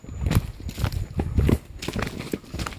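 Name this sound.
footsteps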